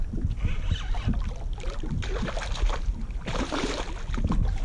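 A hooked sheepshead splashing and thrashing at the surface beside a kayak as it is reeled in, the splashing heaviest in the second half.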